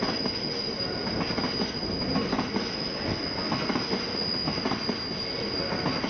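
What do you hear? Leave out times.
Covered hopper wagons of a freight train rolling past on curved track. The wheels give one steady high-pitched squeal throughout, with frequent clicks and knocks as the wheels run over the rail joints and pointwork.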